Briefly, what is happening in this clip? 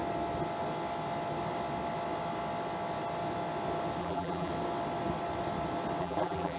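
Small industrial micro burner firing while a handheld gas torch is held to it: a loud, steady rushing hiss with a whistling tone.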